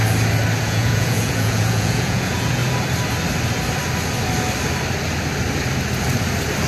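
A steady low hum over constant background noise, with no distinct events.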